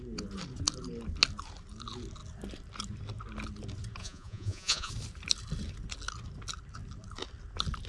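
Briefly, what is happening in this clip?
Close-up eating sounds: a person biting into and chewing fried fish and rice by hand, with irregular crunches and wet mouth clicks.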